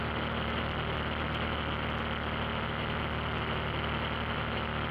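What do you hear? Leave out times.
Light airplane's engine running steadily in flight, heard from inside the cabin as a constant drone.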